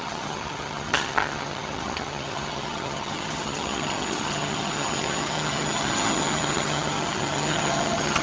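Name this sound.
mouse click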